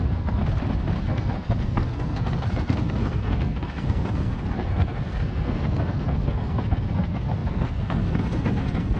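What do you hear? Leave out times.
Wind buffeting hard on the microphone over water rushing under a slalom windsurf board at speed.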